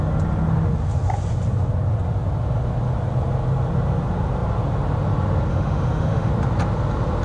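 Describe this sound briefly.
Cabin sound of a Mercedes-Benz GLA 200's turbocharged four-cylinder petrol engine accelerating hard through the gears.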